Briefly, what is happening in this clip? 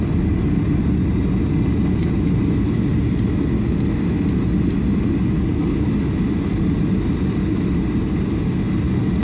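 Steady cabin noise inside a jet airliner on approach: an even rumble of engines and airflow, heaviest in the low end, with a faint steady high tone above it.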